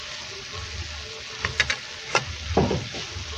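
Chicken liver and gizzard adobo sizzling in its soy-and-honey sauce in a pot, while a porcelain spoon clinks against the pot a few times, the sharpest click near the end.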